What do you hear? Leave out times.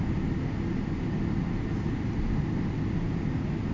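Cabin noise inside a Boeing 777-300ER taxiing: a steady low rumble from its GE90 engines at taxi power and the rolling airframe, with a faint steady high whine.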